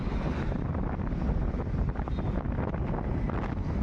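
Wind buffeting the microphone: a loud, steady rumble strongest in the low end.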